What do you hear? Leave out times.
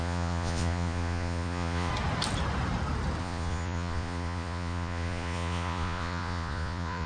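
Steady road traffic: cars passing with engine and tyre noise.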